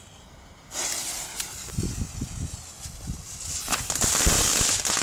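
A Lesli Black Bulls small ground firework goes off about half a second in, spraying with a steady hiss and crackling. It grows louder toward the end, then cuts off suddenly as it burns out.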